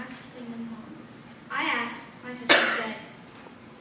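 Brief stretches of a person's voice, then a single loud cough nearly three seconds in.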